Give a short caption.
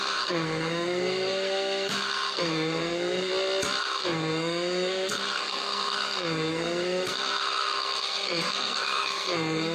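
Handheld facial vacuum's small suction motor running with its nozzle on the skin.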